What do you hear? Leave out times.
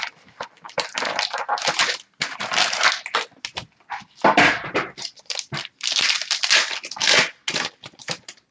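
Wrapper of a 2016-17 Panini Totally Certified basketball card pack crinkling and tearing as it is handled and ripped open, in an irregular string of crackly rustles with short pauses.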